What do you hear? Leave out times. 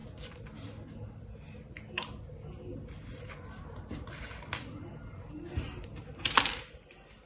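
Small plastic Lego minifigure parts handled and pressed together by hand: faint rustling broken by scattered small clicks and knocks.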